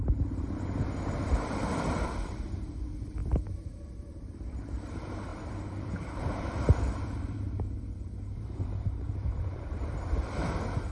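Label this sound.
waves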